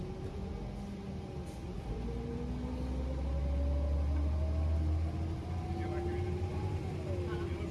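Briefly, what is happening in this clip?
A 2007 New Flyer C40LF transit bus's Cummins C Gas natural-gas engine and drivetrain running under way, heard from inside the cabin. There is a deep rumble and a whine that rises and falls in pitch.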